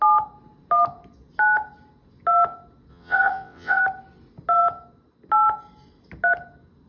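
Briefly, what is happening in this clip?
Vintage DiamondTel car phone handset sounding DTMF keypad tones as a ten-digit phone number is dialed.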